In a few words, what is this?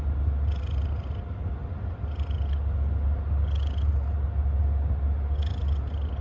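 cat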